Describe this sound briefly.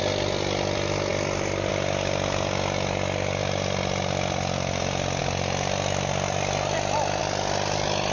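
Farmtrac 60 tractor's three-cylinder diesel engine running loud and steady at one even pitch, labouring under heavy load as it drags two harrows through the soil.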